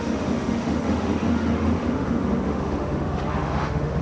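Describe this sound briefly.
Car running steadily along the road, heard from inside an open convertible, with engine hum, road noise and wind on the microphone.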